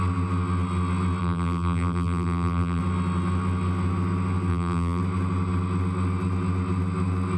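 DJI Phantom quadcopter's motors and propellers buzzing at a steady pitch in flight, picked up close by the GoPro mounted on the drone.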